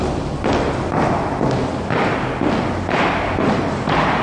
Bundesbank, Leibnizstr. - Eingangshalle, Treppe, Schritte
04.12.2008 11:45: Eingangshalle, Treppe, Schritte / entry hall, stairway, footsteps